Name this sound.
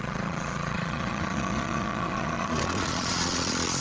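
string trimmer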